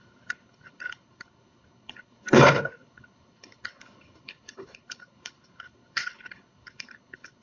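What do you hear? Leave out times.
Small clicks and scrapes of a screwdriver working on a plastic toy train wagon and its parts being handled.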